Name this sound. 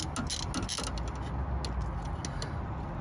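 ratchet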